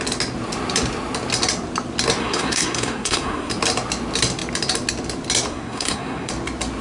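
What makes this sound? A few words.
screwdriver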